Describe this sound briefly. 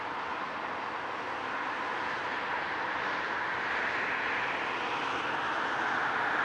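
The four General Electric GEnx turbofan engines of a taxiing Boeing 747-8F make a steady jet rush that grows louder.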